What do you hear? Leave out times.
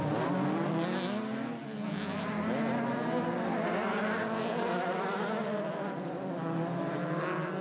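Several autocross racing cars running hard on a dirt track, their engines revving at once and rising and falling in pitch through gear changes and corners.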